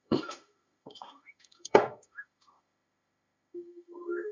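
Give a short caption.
Three sharp thuds of darts striking a dartboard.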